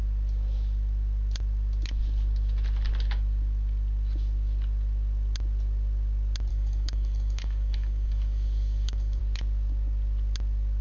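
Typing on a computer keyboard: a short run of keystrokes about one and a half to three seconds in, with scattered single key or mouse clicks before and after. Underneath is a steady low electrical hum.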